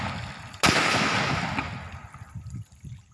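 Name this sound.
rifle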